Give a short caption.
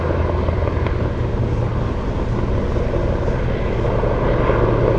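Steady low mechanical drone made of several held low hum tones, swelling and easing slowly over the half minute.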